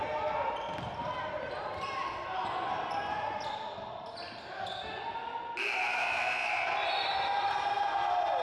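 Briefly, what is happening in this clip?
Live gym sound of a basketball game: a ball bouncing on the hardwood and players' and spectators' voices echoing in the hall.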